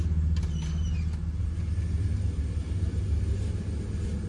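A pickup truck's engine running with a steady low drone, heard from inside the cab. A few light clicks and a short squeak come about half a second in as a paper cup is handled.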